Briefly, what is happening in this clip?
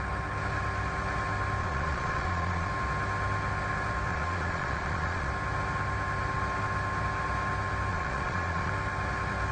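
Vacuum pump serving a Bio-Rad PDS-1000/He particle gun running steadily while the chamber is held at vacuum, a low motor hum with a few held tones.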